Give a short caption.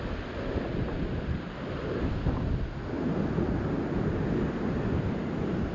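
Strong surf breaking against a rock ledge and washing across it, with wind buffeting the microphone.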